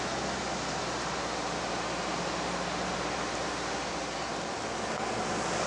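Holden Rodeo 4WD driving along beach sand, heard from inside the cab as a steady rushing noise of tyres and wind, with one sharp click about five seconds in.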